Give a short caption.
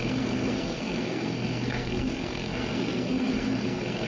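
Orbea Occam AM mountain bike rolling fast along packed dirt singletrack: tyre and drivetrain noise with a steady low hum, a few sharp clicks and rattles from the bike, and wind rushing on the unshielded action-camera microphone.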